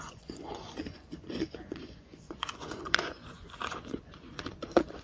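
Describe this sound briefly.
Close-miked crunching and chewing of a mouthful of combined freezer and humidifier frost: dense runs of crisp crackles as the soft, snow-like ice is bitten and crushed, broken by a couple of short pauses.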